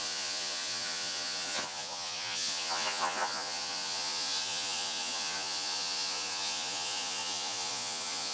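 Plasma torch of a Tormach 1300PL CNC plasma table cutting metal plate: a loud, steady hiss of the cutting arc and air jet. It breaks briefly about one and a half seconds in, then turns rougher and crackly for about a second before settling back to the steady hiss.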